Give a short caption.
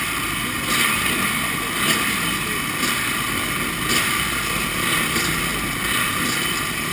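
Several motocross bike engines running at idle close by, a steady dense drone with small swells in level.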